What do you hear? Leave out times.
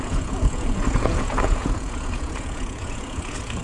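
Mountain bike rolling along a dirt singletrack, its tyres crunching and its chain and frame rattling over bumps, with wind rumbling on the handlebar camera's microphone.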